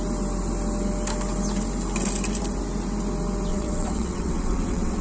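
Backhoe loader's diesel engine running steadily while its arm hauls on cables, with a few faint clicks about a second and two seconds in.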